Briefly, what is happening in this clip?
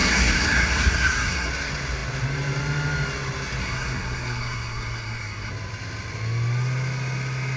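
Arctic Cat 440 snowmobile's two-stroke engine running under way.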